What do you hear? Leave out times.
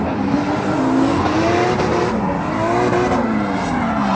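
Drift car's engine revving hard, its pitch swinging up and down again and again, with the rear tyres squealing and skidding as the car spins donuts.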